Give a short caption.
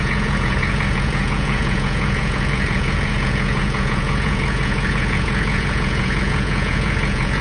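Hummer H1's diesel V8 idling steadily, a constant low engine hum.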